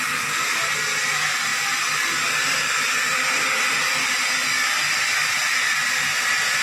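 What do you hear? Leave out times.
Q501 toy quadcopter's four motors and propellers running in flight, a steady high buzz that holds at an even level.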